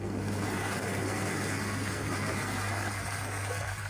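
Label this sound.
plastic balls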